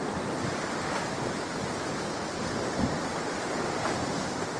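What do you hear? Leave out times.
The River Severn in tidal flood: choppy water rushing upstream behind the Severn Bore, with small waves washing along the bank, a steady rushing sound.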